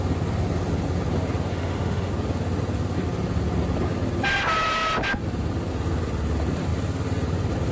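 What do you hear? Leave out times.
Miniature-railway class 31 locomotive running along the track, heard from the cab as a steady running noise.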